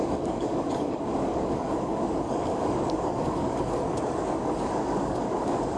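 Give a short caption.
R32 subway car running at speed through a tunnel, heard from inside the car at the front window: a steady, unbroken noise of wheels on rails and motors.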